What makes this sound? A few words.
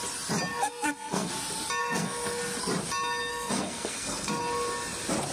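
locomotive bell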